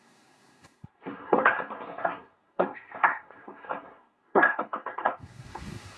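Table-tennis ball clicking in quick bounces on the table and paddle, in three bursts of rapid clicks. Near the end the clicks give way to a steady outdoor hiss.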